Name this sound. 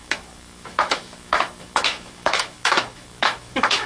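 footsteps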